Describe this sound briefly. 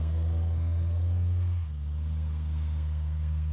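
Jeep XJ-based rock buggy's engine working under load as the buggy crawls up a steep rutted bank.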